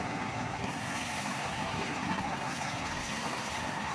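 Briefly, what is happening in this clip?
Homemade bandsaw mill sawing through a teak log: the band blade cutting steadily along the log over the running of the mill's drive.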